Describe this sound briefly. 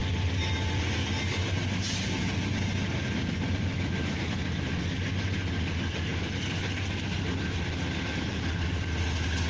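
KCSM GE AC4400CW diesel-electric locomotives hauling a freight train, approaching and passing close by.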